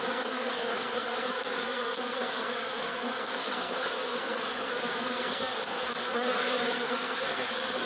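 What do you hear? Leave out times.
Many honeybees buzzing as they fly in and out of hive entrances: a steady hum.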